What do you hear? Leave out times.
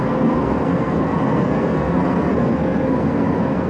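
Running noise of an E231 series electric train heard from inside the car while under way: a steady rumble of wheels on rail with a faint whine over it.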